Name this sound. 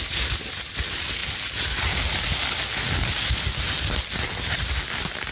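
bubble wrap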